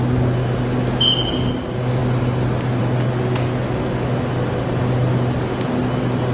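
Steady low electric hum of a stationary SRT Red Line electric commuter train standing at the platform with its doors open. A single short high beep sounds about a second in.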